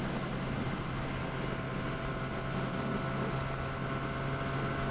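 Benelli 300's parallel-twin engine with a Yoshimura aftermarket exhaust, running at steady high revs as the motorcycle cruises at about 123 km/h. The exhaust note holds an even, unchanging pitch over wind rush on the microphone.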